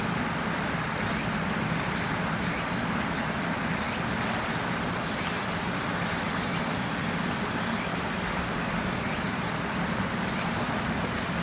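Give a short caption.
Steady outdoor background noise: a low hum like distant road traffic, with a constant thin high-pitched tone above it and a fainter high tone that comes and goes.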